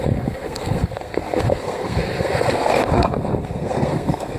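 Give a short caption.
Water gurgling and splashing around a kayak on the move, with wind on the microphone.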